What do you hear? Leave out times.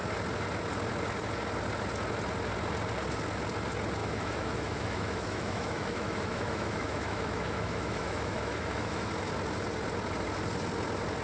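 Motorised paddy threshing machine running steadily as rice sheaves are fed through it: a constant low engine drone with the whir of the threshing drum.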